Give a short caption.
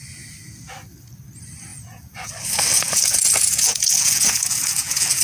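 Two dogs play-fighting: scuffling on loose ground with dog noises and jingling collar tags.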